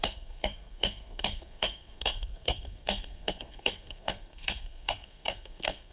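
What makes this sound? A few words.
batoning wood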